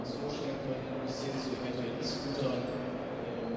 Colosseum-Theater, Essen, Deutschland - Tagungsgeräusche / meeting noises
Die große Vorhalle ist gefüllt mit Ausstellern. Ein Moderator spricht über Batterien von Elektroautos. / The large lobby is filled with exhibitors. A presenter talks about batteries for electric cars.